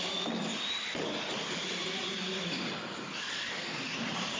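Radio-controlled monster trucks running flat out down a straight concrete track: a steady high motor and gear whine over the noise of the tyres, the whine climbing slightly near the end.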